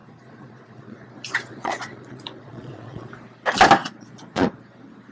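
Knocks and thumps from packing frozen meat packages into a plastic cooler and handling its hollow lid: a few light knocks, then two loud sharp thumps about four and four and a half seconds in, over a steady low hum.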